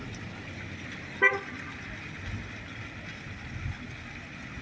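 A single short car horn toot about one and a half seconds in, over a steady background of street noise.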